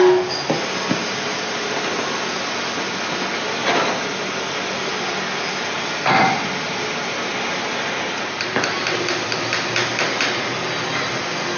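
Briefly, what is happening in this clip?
A power tool working metal.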